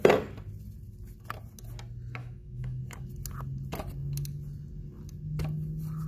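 Scattered small clicks and taps of a wrench working the injector fuel line nut on a Detroit DD15 engine, with one louder knock about half a second in. A faint low hum sits underneath and steps up slightly in pitch in the second half.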